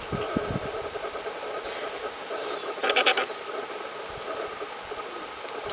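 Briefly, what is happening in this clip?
African elephants pulling up dry grass with their trunks.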